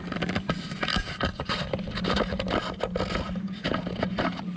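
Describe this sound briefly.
A dog eating dry kibble from a ceramic bowl: a rapid, irregular run of crunches and clicks of food against the bowl.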